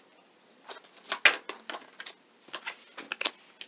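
Tarot cards being handled and laid down on a marble tabletop: a cluster of short card slaps and taps about a second in, the loudest of them near the middle, then a second cluster a little later.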